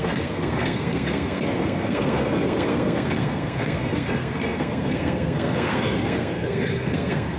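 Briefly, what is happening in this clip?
Loaded oil tank wagons of a long goods train rolling past, their wheels clicking steadily over the rail joints, with a louder clank now and then.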